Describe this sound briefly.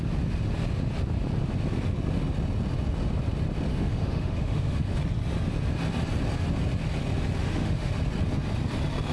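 Motorcycle engine running under way, under heavy wind and road rush.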